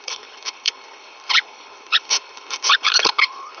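A click, then four or five short, high squeaks as the small 8 mm nuts holding the back cover of a Denso alternator are broken free with a quarter-inch drive socket.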